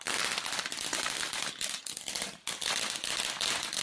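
A rapid rattle of firecracker bangs, many a second, like a firecracker chain going off, with a couple of brief gaps.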